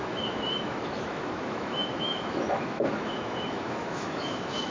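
A glass set down on a wooden stand with a single sharp knock about three seconds in. Faint high chirps repeat about once a second throughout.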